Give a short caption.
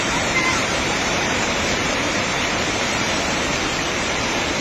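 Steady, dense rushing of a muddy flash flood torrent sweeping through a valley.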